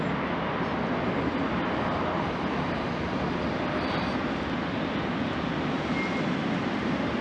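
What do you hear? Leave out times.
Boeing 787-9's twin Rolls-Royce Trent 1000 turbofans at takeoff thrust: a steady jet noise through the takeoff roll, rotation and climb-out.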